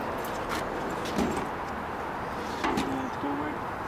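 Two sharp knocks about a second and a half apart as luggage and gear are handled in a pickup truck's bed, over steady outdoor background noise.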